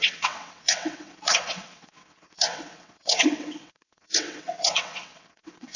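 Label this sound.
computer mouse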